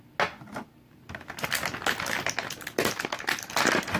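Stiff clear plastic blister packaging crackling and clicking as it is handled and pulled free of its cardboard box: one sharp click about half a second in, then a run of crackling with louder snaps near the end.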